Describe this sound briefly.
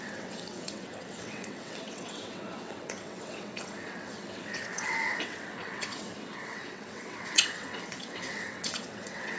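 Close-up wet eating sounds: chewing with scattered lip smacks and mouth clicks, and fingers squishing rice and curry on a stainless steel plate, over a steady low hiss.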